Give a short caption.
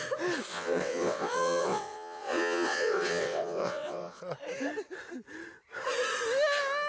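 A group of men and women crying together: several voices sob and wail over one another, with wheezing, gasping breaths in between.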